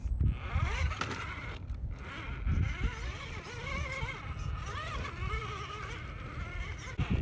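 Axial Wraith RC rock crawler's electric motor and geartrain whining, the pitch rising and falling with the throttle. Several knocks and scrapes come from its tyres and chassis on rock, heaviest near the end.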